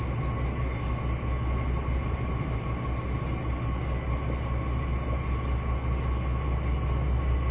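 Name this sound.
boat engine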